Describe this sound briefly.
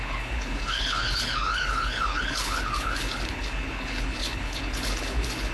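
A couple of light clicks as jewelry is handled.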